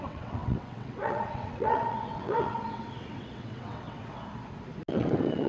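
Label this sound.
dog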